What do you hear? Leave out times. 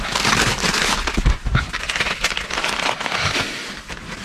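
Hands working wiring and plastic trim in a car's footwell: irregular clicks and knocks.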